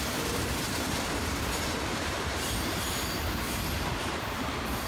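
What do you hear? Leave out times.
Double-stack intermodal container freight train rolling past: a steady rumble of wheels and cars on the rails.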